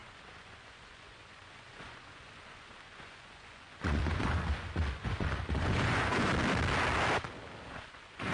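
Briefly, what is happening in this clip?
Steady hiss of falling rain, broken by loud booms of artillery fire.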